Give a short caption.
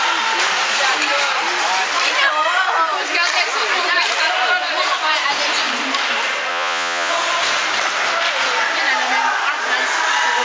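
Indistinct, overlapping chatter of spectators in an ice rink, at a steady level.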